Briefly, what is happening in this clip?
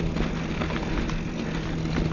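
A mountain bike rolling down a dirt trail: tyre noise and wind rushing on the action camera.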